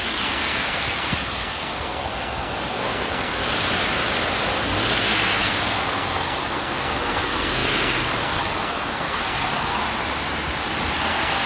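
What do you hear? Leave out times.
Road traffic passing.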